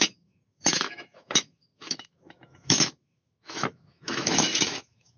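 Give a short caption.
Rusty scrap steel clanking as pieces in a pile are shifted and a leaf spring is lifted out: a string of about ten sharp metallic clinks and clanks, ending in a longer rattle.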